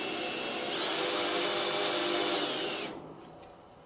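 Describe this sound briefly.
Handheld power drill boring a hole into the steel tongue of a lawn cart with a freshly swapped bit.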